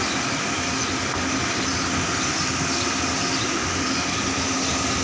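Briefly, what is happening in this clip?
Steady machine drone.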